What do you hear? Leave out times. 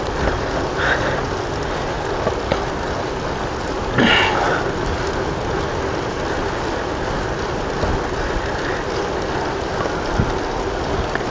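Rad Rover electric fat-tire bike riding along a paved trail: a steady rolling noise of the tyres on asphalt with a steady hum underneath.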